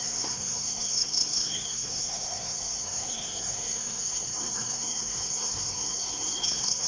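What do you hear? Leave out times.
Insects chirring in a steady high trill.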